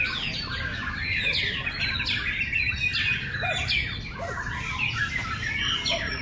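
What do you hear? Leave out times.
Many caged white-rumped shamas singing at once: a dense tangle of overlapping fast whistles, trills and chirps that never breaks.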